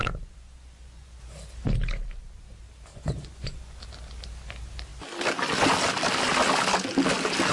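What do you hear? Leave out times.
Underground sound recording: a steady low hum with three dull thumps, which the uploader labels blasting and rock-drill work at 17 m depth.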